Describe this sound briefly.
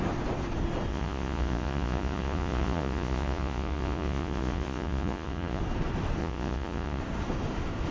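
Yamaha YZF-R6 600cc inline-four engine running at high revs while riding.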